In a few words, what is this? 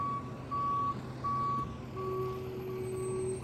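garbage truck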